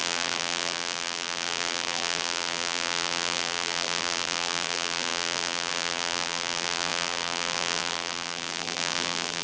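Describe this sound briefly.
Waterfall cascading down a steep, stepped rock face: a steady, even rush of falling water, heavy in hiss, dipping only slightly now and then.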